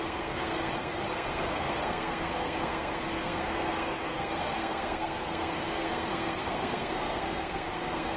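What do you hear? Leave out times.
Running noise heard inside a resistance-controlled JR electric multiple unit, which the uploader takes for a 413 series, while it travels through a tunnel. A steady, loud rumble, with a held motor tone that fades in and out.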